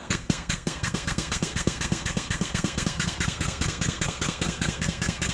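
NOS Heavy Duty air-driven nitrous refill pump switched on and cycling, a fast, even chugging of about eight strokes a second as it pumps nitrous oxide from the mother bottle into a portable bottle.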